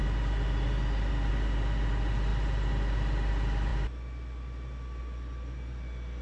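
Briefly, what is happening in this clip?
Case IH combine's diesel engine just after starting, running loud and steady.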